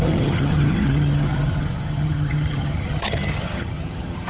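A low droning hum that fades over about three seconds, then a single sharp clink with a short high ring about three seconds in.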